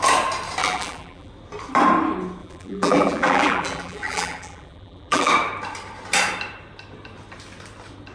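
Dishes and cutlery clinking during a meal: about six sharp knocks with short ringing, spaced irregularly, tapering off near the end.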